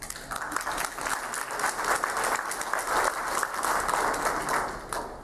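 Audience applauding: many people clapping at once, swelling over the first few seconds and dying away near the end.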